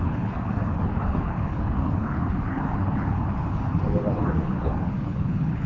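Steady low outdoor rumble with no distinct event.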